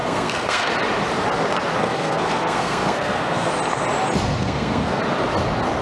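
Steady rushing noise of an ice hockey game in a rink, with a few faint clicks scattered through it.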